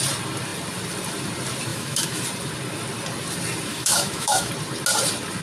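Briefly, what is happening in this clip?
Fish in tomato sauce simmering steadily in a wok, with a metal spatula clinking and scraping against the wok as the pieces are turned. Two single clinks come early.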